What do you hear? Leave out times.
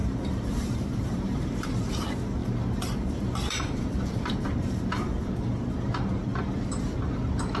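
Metal forks and spoons clinking and scraping against plates while eating, in irregular separate clicks, over a steady low hum.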